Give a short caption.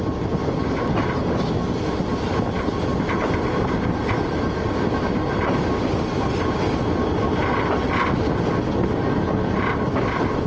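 Model train running on three-rail tubular track, heard from a camera riding on the train: a steady rumble of wheels and motor with irregular clicks as it passes over the rail joints.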